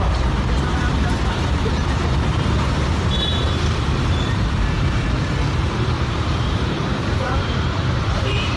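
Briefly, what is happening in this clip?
Steady city road traffic, a low rumble of passing vehicles.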